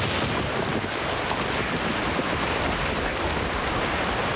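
Steady hurricane storm noise: wind and heavy rain over a continuous low rumble.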